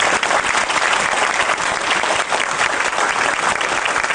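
An audience applauding: a steady round of many hands clapping.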